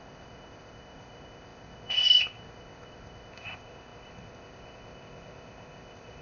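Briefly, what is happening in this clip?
IBM PS/2 Model 30 running with a steady fan hum.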